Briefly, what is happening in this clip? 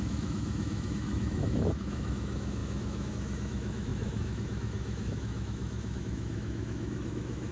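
2000 Ford Mustang GT's 4.6-litre V8 idling steadily.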